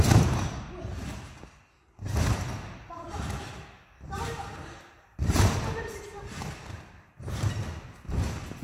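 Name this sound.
trampoline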